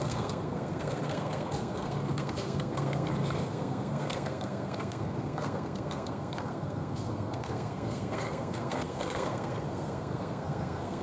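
A pot of whole land snails boiling hard, with a steady bubbling. Scattered clicks come as wooden chopsticks stir the shells against the steel pot.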